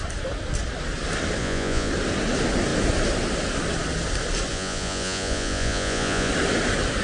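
Sea waves washing in on the pebble beach at Nice, a steady surf with a slight swell in level, and wind buffeting the microphone.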